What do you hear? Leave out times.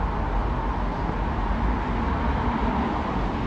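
Road traffic on a city street: vehicles passing with continuous engine and tyre noise.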